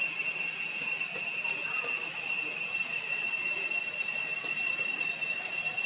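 Steady, high-pitched droning of insects, with a short rapid chirping trill at the start and again about three and a half seconds in.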